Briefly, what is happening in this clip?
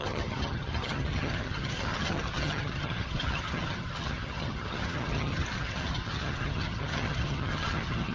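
Mountain bike riding a trail: steady wind rush and tyre rumble, with scattered irregular knocks and rattles from the bike over bumps.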